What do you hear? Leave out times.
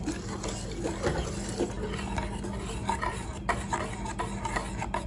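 Wire whisk stirring a thick chocolate mixture in a stainless steel saucepan, its wires ticking and scraping against the pan, over a steady low hum.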